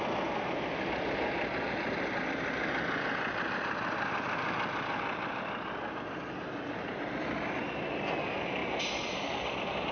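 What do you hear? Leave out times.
Scale RC truck sound module playing a truck engine over steady noise.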